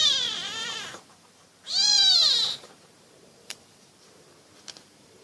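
Very young kitten meowing twice with thin, high-pitched calls: the first wavers up and down and trails off about a second in, the second is shorter and rises then falls at about two seconds.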